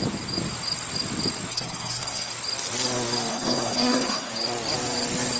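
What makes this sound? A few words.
bee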